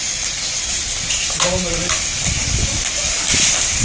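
A fire crackling with sharp pops over a steady hiss as men fight it with fire extinguishers. A voice calls out briefly about one and a half seconds in, and a low rumble rises near the end.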